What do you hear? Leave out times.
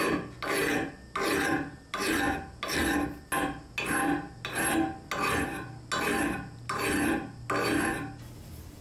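Round file rasping by hand over a cast-iron tile-cutter frame held in a vise, filing off casting imperfections. A few light strokes.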